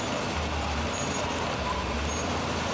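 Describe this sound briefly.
Diesel engine of heavy construction machinery running steadily.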